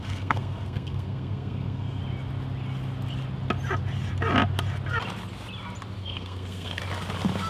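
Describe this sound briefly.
Scattered sharp knocks of a wooden handle and branches against plastic buckets, over a low steady hum.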